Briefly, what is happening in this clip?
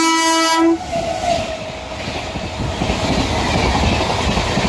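Indian Railways WAP-7 electric locomotive and its LHB coaches passing through a station at about 121 km/h. A rising hum builds as the train approaches.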